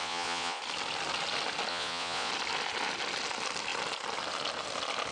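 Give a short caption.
Food frying in a pan of hot oil: a steady sizzle.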